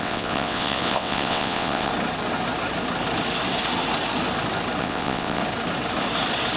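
The diesel engine of a self-loading concrete mixer running steadily, with a short knock just under a second in.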